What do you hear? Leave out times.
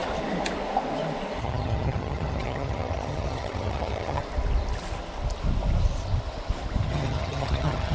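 Swimming-pool water sloshing and lapping around a person wading.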